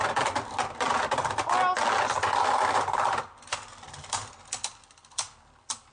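Two Beyblade Burst spinning tops clashing in a plastic stadium: a dense, rapid clatter of hits and scraping for about four seconds, then thinning to scattered single clicks.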